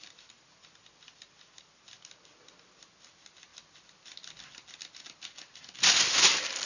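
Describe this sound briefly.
Thin plastic carrier bag rustling faintly.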